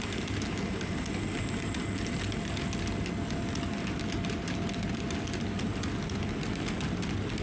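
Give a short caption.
N-gauge model trains running on layout track.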